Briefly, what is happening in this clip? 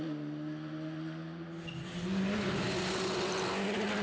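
Rally cars at full throttle on a gravel stage, one after another, engines revving up and down through gear changes.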